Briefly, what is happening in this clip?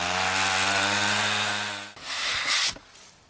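Stihl MS 880 Magnum chainsaw on an Alaskan chainsaw mill, running steadily.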